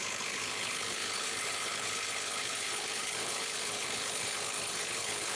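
Hyper Tough 20-volt brushless cordless 1/2-inch impact wrench hammering steadily at full trigger against a dyno test fixture during a power-output run. It starts sharply just after the beginning and holds an even, dense rattle.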